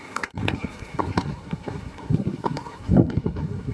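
A tennis ball being bounced on a hard court before a serve: a series of sharp taps at irregular spacing, with low rumbling thuds underneath.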